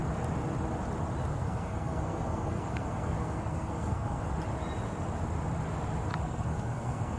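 Outdoor ambience dominated by wind rumbling on the microphone, with a faint steady high-pitched tone above it and two small clicks.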